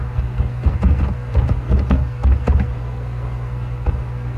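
Keystrokes on a computer keyboard in irregular quick runs, pausing about three seconds in, with a few more strokes near the end, over a steady low hum.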